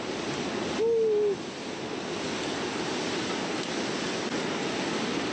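Ocean surf washing and breaking against rocks, a steady rush. About half a second in there is a short hooting 'ooh' call.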